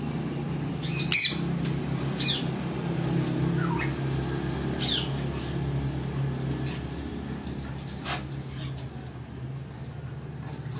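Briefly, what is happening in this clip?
Sun conures giving short, sharp squawks, a dozen or so scattered through, some falling in pitch, over a steady low hum.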